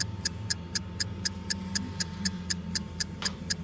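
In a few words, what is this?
clock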